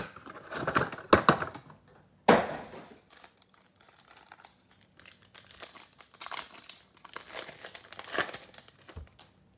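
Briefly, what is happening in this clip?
Paper and foil packaging crinkling and tearing as a sealed mega box of trading cards is opened and its packs are pulled out.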